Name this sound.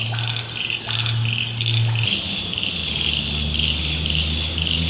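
frogs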